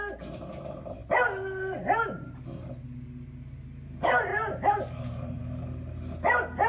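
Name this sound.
dog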